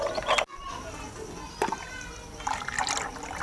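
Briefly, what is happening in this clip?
A metal ladle stirring a thin buttermilk-and-lentil-paste kadhi mixture in an aluminium pot: liquid sloshing and swirling, with a few light clicks of the ladle against the pot.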